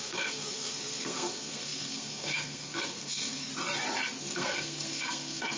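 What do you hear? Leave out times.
Grated beetroot sizzling as it fries in ghee in a non-stick pan, stirred with a spatula that scrapes and knocks against the pan in frequent short clicks.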